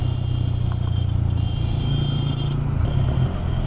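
Sport motorcycle with a loud aftermarket exhaust cruising at steady throttle in city traffic, the engine running with an even, unchanging note.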